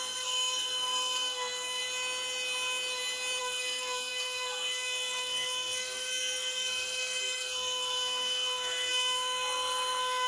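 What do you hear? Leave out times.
Handheld power tool running steadily with a high, even whine.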